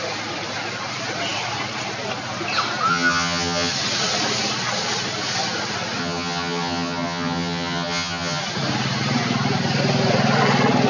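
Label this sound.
voices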